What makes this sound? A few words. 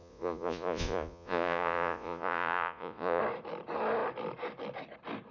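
animal growl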